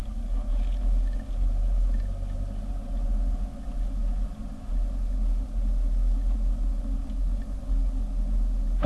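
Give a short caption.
Car driving, with a steady low rumble of road and engine noise.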